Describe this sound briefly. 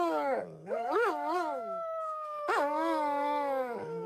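Dog howling: a run of long howls that slide down in pitch and warble up and down.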